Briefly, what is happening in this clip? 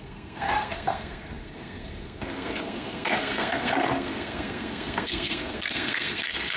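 Steaks and vegetables sizzling over a charcoal grill.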